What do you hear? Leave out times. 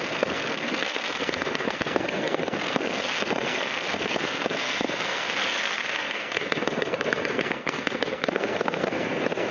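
A 200-shot 0.8-inch mixed firework cake firing in a dense, continuous barrage of launches and bursts.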